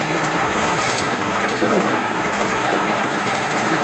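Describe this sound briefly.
Steady road and tyre noise inside a moving car's cabin, the tyres running on concrete freeway pavement.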